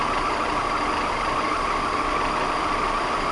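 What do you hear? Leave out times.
Vertical milling machine cutting under power feed: an extra-length half-inch end mill taking a side cut along a slot in a vise body, a steady motor and cutting sound.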